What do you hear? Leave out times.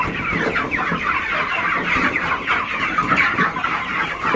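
A large flock of young meat chickens calling all at once in a continuous, dense chatter, worked up at feeding time.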